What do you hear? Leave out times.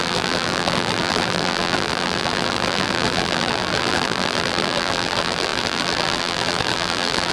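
A stream running steadily.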